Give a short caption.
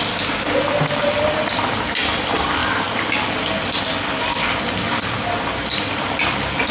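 Water chestnut flour puris deep-frying in hot oil in a steel kadhai on a high flame: a steady sizzle with scattered pops and crackles. A slotted metal spoon turns them in the pan.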